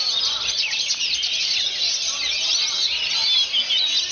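Oriental magpie-robins (kacer) singing in their cages: a fast, unbroken stream of varied whistles, chirps and twitters, dense and overlapping.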